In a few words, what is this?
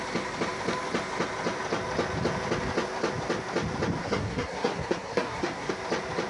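briquetting press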